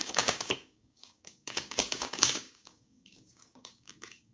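Tarot deck being shuffled by hand: a fast run of card flicks for about the first second, another burst around two seconds in, then faint light clicks of cards being handled and laid on the table.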